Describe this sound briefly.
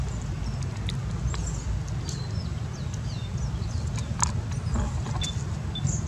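Outdoor ambience: a steady low rumble with scattered short high chirps and squeaks and a few sharp clicks.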